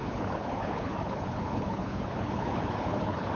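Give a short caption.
Steady hum of distant road traffic, an even rumble and hiss without distinct events.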